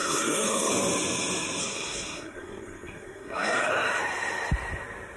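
A woman breathing deeply through her nose into cupped hands while smelling peppermint oil rubbed on her palms: one long breath, then a second shorter one a little over a second later, soft and muffled by the hands. Two faint low bumps near the end.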